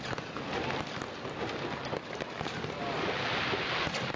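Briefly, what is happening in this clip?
Aerial fireworks shells bursting, with many sharp bangs and crackles one after another.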